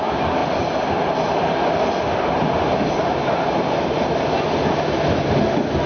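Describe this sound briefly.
Running noise of a Class C10 electric commuter train heard from inside the carriage: a steady, loud noise of the train moving along the track.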